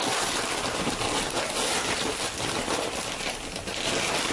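Meat and spices sizzling in a little water in a stainless pressure-cooker pot on a gas burner: a steady crackle of small pops, with one louder spit about two seconds in.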